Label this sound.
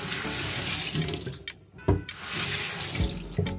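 water tap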